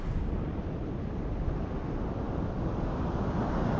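Wind rumbling on the microphone over surf washing on the beach, the wash swelling a little near the end.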